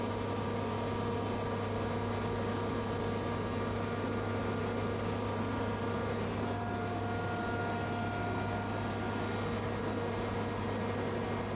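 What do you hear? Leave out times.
Industrial air compressor running: a steady, even hum with a strong low drone and several constant tones above it.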